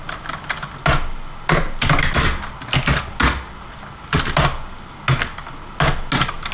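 Computer keyboard typing: a string of irregular keystrokes, starting about a second in, coming in small clusters with short pauses between them.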